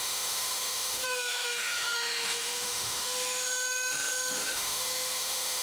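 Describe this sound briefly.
Router motors of a uPVC drain-slot routing machine running at a high whine.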